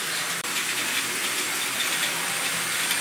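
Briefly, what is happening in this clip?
Model trains running round the layout's track: a steady whirring rush of wheels and motors on the rails, with a faint hum and a few sharp clicks.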